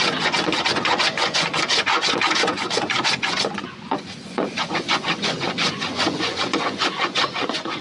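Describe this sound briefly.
Hand plane shaving the edge of a plywood boat-hull panel in rapid, short, repeated strokes.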